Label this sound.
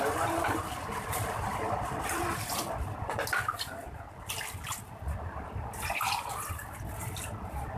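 pouring water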